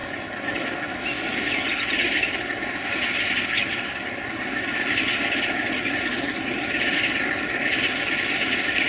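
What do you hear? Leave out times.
Distant Sulzer-engined diesel locomotives running at low revs, a steady drone.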